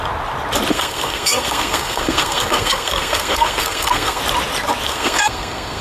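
Bit and brace auger boring into a log: a dense, irregular run of crackling clicks and creaks as the bit cuts the wood fibres, starting about half a second in and stopping with a sharp snap shortly before the end.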